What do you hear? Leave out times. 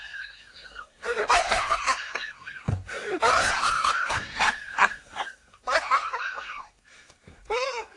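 A man in a helpless fit of laughter: long runs of high-pitched laughing with a rapidly wavering pitch, broken by short pauses for breath.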